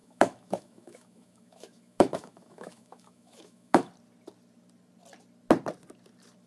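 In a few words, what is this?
water bottle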